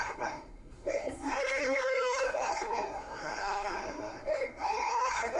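A toddler crying: a string of long, high-pitched wails, about five in a row, each broken by a short catch of breath.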